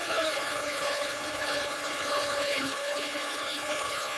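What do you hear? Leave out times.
Handheld electric router with a quarter-inch bit cutting a 5 mm deep groove along a wooden board. Its motor whine dips and wavers in pitch as the bit takes the load.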